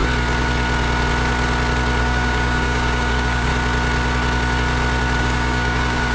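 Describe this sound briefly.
Engine of a County Line 32-ton log splitter running steadily, its note shifting several times under the changing load of splitting logs.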